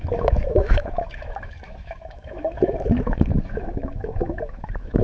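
Pool water sloshing, splashing and bubbling around a GoPro that keeps dipping under the surface, with an otter swimming against the lens; loud and uneven, with many short splashes.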